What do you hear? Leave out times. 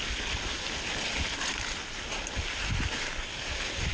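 Mountain bike ridden along a rough singletrack trail.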